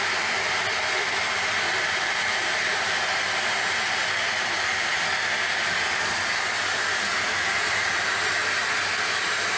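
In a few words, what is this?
hair dryer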